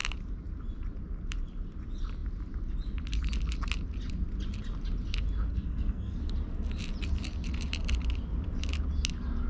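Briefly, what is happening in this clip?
A cat chewing food from a bowl.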